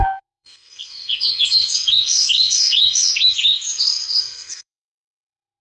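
A bird chirping: a quick run of short, high, falling notes, about three a second, lasting some four seconds and stopping abruptly.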